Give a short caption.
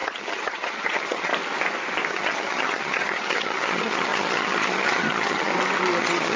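Theatre audience applauding steadily through curtain calls, a dense mass of clapping at an even level, with some voices in the crowd mixed in.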